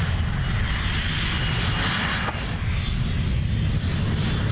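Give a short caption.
Military jet engines on and over the runway.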